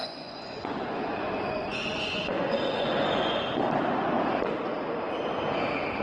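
A ball rally of sharp hits and bounces, about one every second or so, each echoing in a large hall, over a steady background hiss.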